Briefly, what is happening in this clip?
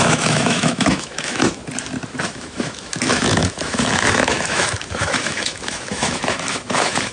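Packing tape on a cardboard box being slit with a pointed metal tool and torn away: irregular scrapes, clicks and tearing on the cardboard.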